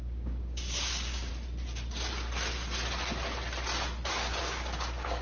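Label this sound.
aluminium foil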